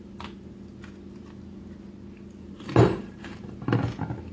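Tableware knocking on a table: one sharp knock about three seconds in, then a few softer knocks near the end, over a faint steady hum.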